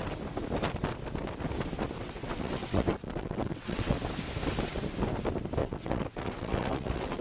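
Wind gusting across the microphone, uneven in loudness, over the rush of ocean water churning along a moving sailboat's hull.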